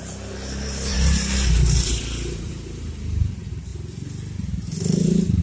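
Low engine rumble of motor traffic, swelling twice with a scraping hiss.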